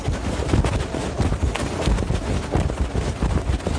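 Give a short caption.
Passenger train running with a steady rumble and clattering rattle.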